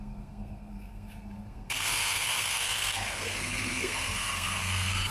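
Electric toothbrush switched on about one and a half seconds in, then buzzing steadily while brushing teeth, its tone shifting a couple of times as it moves in the mouth.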